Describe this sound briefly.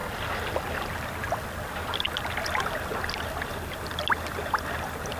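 River water lapping and gurgling against shoreline rocks: a steady rush with many small irregular splashes and plops.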